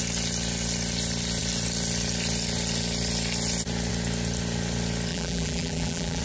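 A skinned snake frying in hot oil in a skillet: a steady sizzle over a steady low hum, with a short break about three and a half seconds in.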